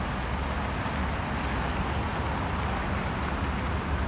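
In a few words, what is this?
traffic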